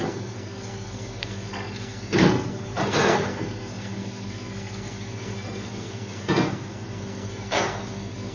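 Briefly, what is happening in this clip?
A chef's knife knocking and scraping against a plastic cutting board, about seven short knocks scattered irregularly, over a steady hum from kitchen equipment.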